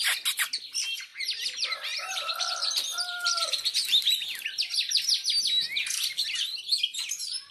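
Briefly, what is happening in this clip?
Dense, rapid chirping and twittering of a female songbird's call, the kind used to rouse males to sing and fight.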